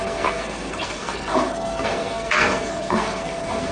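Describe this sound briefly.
A wooden spatula stirring white peas into thick masala in a non-stick frying pan, with irregular knocks and scrapes against the pan.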